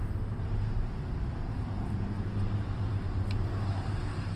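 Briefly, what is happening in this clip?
Steady low mechanical rumble with a hum.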